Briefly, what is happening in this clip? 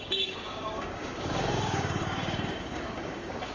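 Street traffic: a vehicle horn toots four short times.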